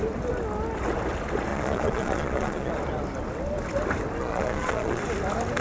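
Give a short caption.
Background chatter of people's voices on and around a swimming pond.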